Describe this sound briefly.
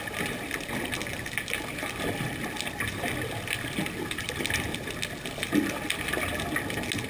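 Underwater ambience picked up by a camera in its housing: a steady, muffled hiss of the water, scattered with sharp clicks and crackles, with a few louder snaps.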